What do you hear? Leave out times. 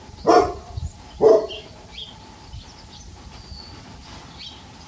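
A dog barking.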